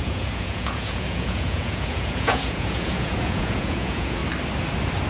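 Steady outdoor background hiss with a low rumble. Over it come a few brief rustles as a napkin wipes the tabletop, and one sharp tap about two seconds in.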